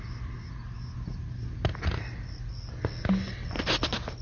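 An insect chirping steadily, a short high-pitched pulse repeating about three times a second, over a low steady hum. A few sharp clicks and knocks come through, the loudest near the end.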